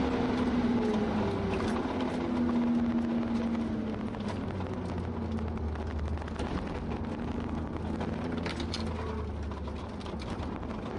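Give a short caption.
BMW E36 328i's straight-six engine with a Remus cat-back exhaust, heard from inside the cabin at full track pace.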